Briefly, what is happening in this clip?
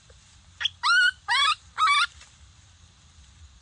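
Baby monkey crying: short, high-pitched calls in bursts of two or three, some sweeping sharply down from a shrill squeal.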